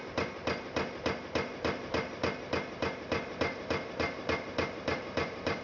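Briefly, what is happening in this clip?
Hydraulic breaker on a CAT 330F excavator hammering concrete.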